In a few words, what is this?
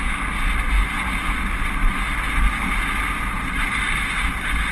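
wind noise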